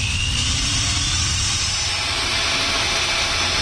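Antique Milwaukee electric drill running under heavy feed pressure, its 9/16-inch bit partway through cargo container steel: a steady motor drone with a gritty cutting hiss, and a brief high whine in the first half second.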